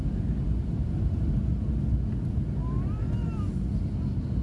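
Steady low rumble inside the cabin of a Boeing 737-800 on final approach: airflow and the CFM56-7B turbofan engines. A faint pitched sound rises and falls briefly about three seconds in.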